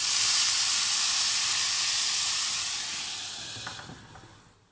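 Water poured into a hot stainless steel pan of frying vegetables, hissing loudly as it hits the hot oil and turns to steam. The hiss starts suddenly and dies away over about four seconds, with a light clink near the end.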